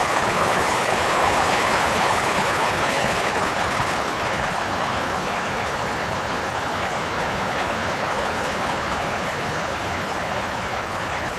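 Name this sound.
rain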